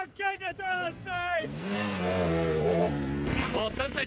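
Dirt bike engine revving in short bursts, its pitch rising and falling with the throttle for the first second and a half, then running at a lower, wavering note. A voice comes in near the end.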